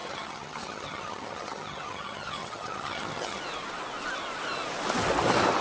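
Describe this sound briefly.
Sea waves washing onto a shore in a steady rush of surf.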